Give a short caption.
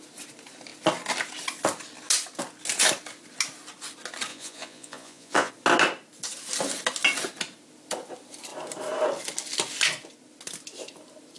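Crème brûlée pots in a cardboard retail pack handled on a hard worktop: irregular sharp clicks and knocks as the pots are moved and set down, with cardboard rustling.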